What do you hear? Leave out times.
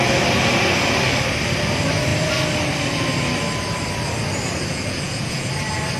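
Night ambience: a steady low hum like distant engine noise, with insects trilling in a high, even chirr. A few faint long gliding tones rise and fall over it.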